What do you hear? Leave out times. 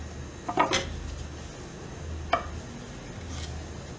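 A steel chef's knife knocking on a granite countertop as it is picked up, cut through dough down to the stone, and set back down: a few sharp clacks, the last a quick double.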